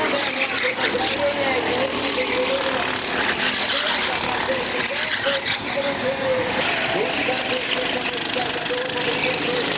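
Racing kart engines buzzing as karts lap the track, the pitch repeatedly rising and falling as they ease off and accelerate through the corners.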